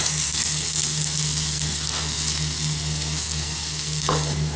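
Chopped garlic sizzling and crackling in hot oil in a saucepan, just after being tipped in.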